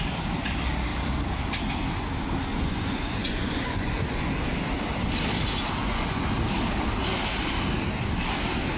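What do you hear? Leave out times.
Busy road traffic passing close by: cars and diesel trucks, among them a container tractor-trailer, a truck pulling an empty container chassis and a cement mixer truck, with steady tyre and engine noise.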